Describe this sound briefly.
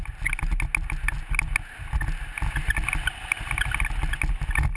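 Mountain bike descending a rough dirt trail at speed: wind buffeting the microphone and a constant dense rattle and clatter of the bike and tyres over rocks and roots.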